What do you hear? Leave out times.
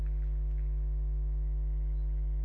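Loud, steady electrical mains hum at a low pitch with a stack of overtones, from a ground fault in the audio feed.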